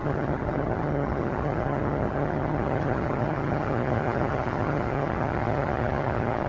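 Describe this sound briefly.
Steady in-flight roar inside the main-deck cargo hold of a Boeing 747-400 freighter: engine and airflow noise coming through the fuselage, with a faint steady hum in it.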